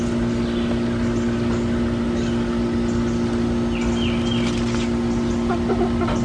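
Chickens clucking quietly, with a brief double chirp about three and a half seconds in and a few short clucks near the end, over a steady low hum.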